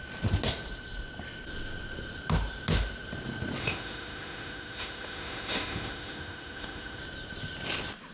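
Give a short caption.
A few sharp knocks, about five.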